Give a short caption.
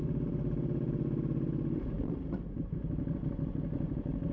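Ducati Panigale V2's 955 cc L-twin running at low speed through an open aftermarket Mivv exhaust with its catalytic converters removed.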